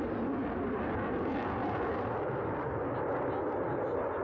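Eurofighter Typhoon's twin EJ200 turbofan engines giving a loud, steady jet roar as the fighter flies its display overhead.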